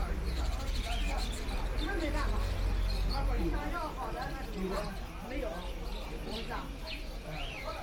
South Xizang Road, Shanghai - Bird and flower market
walk in the Bird and flower market, Binaural recording, Zoom H6+ Soundman OKM II
Huangpu, Shanghai, China, 3 December 2013, 13:33